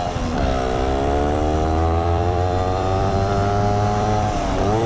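Yamaha RX100's two-stroke single-cylinder engine running under way, its revs climbing slowly. The pitch dips briefly twice, once near the start and once near the end.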